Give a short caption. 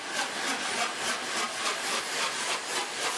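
Pacific steam locomotives working a train away, their exhaust beats chuffing in a quick, even rhythm.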